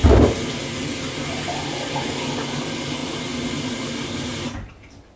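Water running from a kitchen tap into a container: a steady hiss that stops sharply near the end, with one loud knock about a third of a second in.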